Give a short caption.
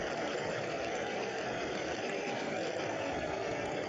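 Strong wind and heavy rain of a tornado storm, a loud, steady rushing noise that holds even without let-up.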